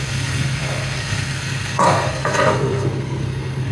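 Sponge gourd and onions sizzling gently in a frying pan. About two seconds in, a steel plate set over the pan as a lid lands with a metallic clank and a short ring, then a lighter knock as it settles.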